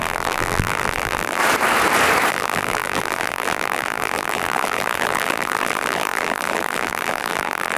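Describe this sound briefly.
Large audience applauding steadily, a long sustained ovation of many hands clapping in a lecture hall.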